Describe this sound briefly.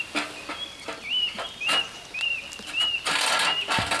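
Dry sticks snapping and clattering as they are broken and fed into a small metal twig stove.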